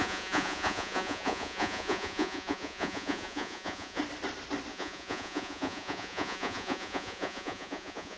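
Steam locomotive running at speed: a fast, even beat of exhaust chuffs with hiss, about four a second, slowly fading as the train draws away.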